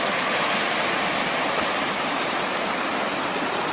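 Small snowmelt stream running over rocks: a steady rush of water.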